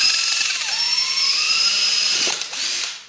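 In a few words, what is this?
drill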